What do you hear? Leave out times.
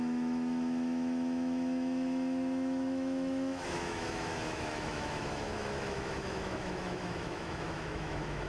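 Trabant's two-stroke engine, heard up close in the engine bay, accelerating through the gears.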